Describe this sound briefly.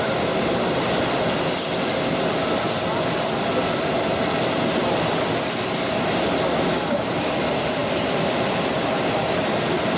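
Steel coil processing line with a cluster leveler running: a loud, steady mechanical rumble and hiss with a constant hum as sheet steel runs through the line and off the turning coil.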